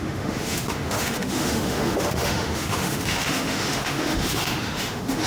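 Footsteps on a gritty, debris-strewn concrete floor, irregular steps with one louder knock about two seconds in.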